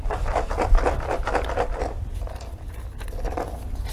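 Numbered pills rattling and clattering as the post-position draw bottle is shaken and handled, densest for about the first two seconds, then lighter handling and paper rustling.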